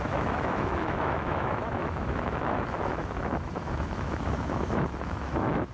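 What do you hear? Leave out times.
Wind buffeting hard on the microphone of a vehicle moving along a road, gusting irregularly, with the vehicle's engine rumbling steadily underneath.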